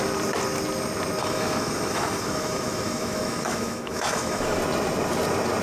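Jetboil-type canister gas stove burning with a steady hiss, broken by a few sharp clicks and taps as it is lit and handled.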